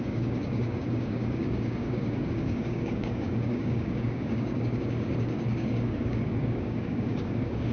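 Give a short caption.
Pencil lead scratching on sketchbook paper in continuous quick scribbling and shading strokes, over a low steady hum.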